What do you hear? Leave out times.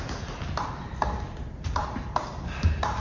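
Table tennis ball clicking: a string of irregularly spaced sharp ticks as the ball is hit and bounces on the table and floor.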